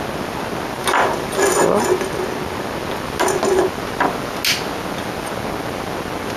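A few sharp clicks and light clattering knocks of small hard objects being handled on a workbench, spaced irregularly a second or more apart.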